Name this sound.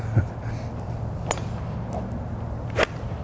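golf club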